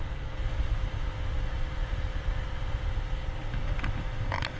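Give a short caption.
Motor scooter on the move, its engine note under heavy wind rumble on the microphone.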